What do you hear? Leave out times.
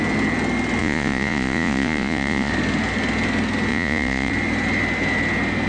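Rice-husk-fired steam boiler plant machinery running steadily and loudly: a constant low hum with a high, steady whine over it.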